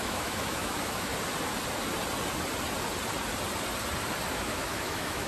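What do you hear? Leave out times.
Steady rush of a small waterfall and the stream cascading over rocks below it.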